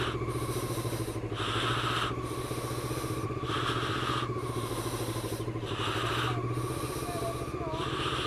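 Honda CBF motorcycle engine running steadily at low revs while the bike creeps along at walking pace, a low, even throb.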